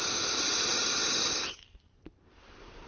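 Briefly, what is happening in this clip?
Eleaf Ello Pop sub-ohm vape tank being drawn on at 85 watts.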